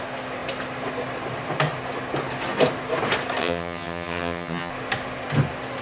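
Irregular clicks, knocks and rustles of wiring being handled and pulled through a car's trunk, the sharpest knock about two and a half seconds in, over a steady low hum.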